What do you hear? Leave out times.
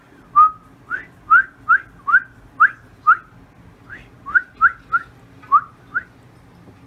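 A person whistling through the lips: a few short level notes.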